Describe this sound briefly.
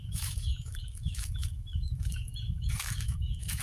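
Footsteps crunching and rustling through long grass and dry teak leaves, over small birds chirping repeatedly. A low wind rumble on the microphone runs underneath.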